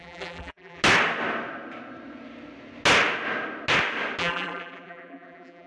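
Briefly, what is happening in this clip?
Four hammer blows on the window air conditioner's metal housing, each ringing briefly.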